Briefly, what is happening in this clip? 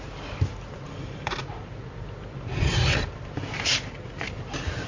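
Craft knife cutting scrapbook paper along a metal ruler on a cutting mat.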